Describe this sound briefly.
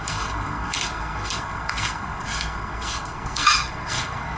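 Hand pepper mill grinding black peppercorns.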